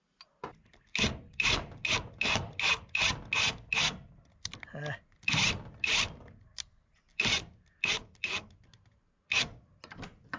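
Cordless driver sinking a large screw through an aluminium mounting bracket into a corrugated metal roof, run in short grinding bursts: about two or three a second at first, then more spaced out as the screw goes in.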